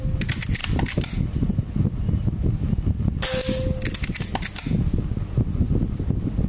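Three shots from a silenced Marauder OD38 air rifle, about three and a half seconds apart, each a short sharp burst of released air, followed by a few quick clicks and clanks as pellets strike the steel spinner targets. A steady low background noise runs underneath.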